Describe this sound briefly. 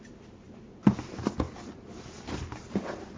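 Cardboard shipping box being opened by hand: packing tape torn and flaps, paper and packing material rustled and crinkled in irregular bursts.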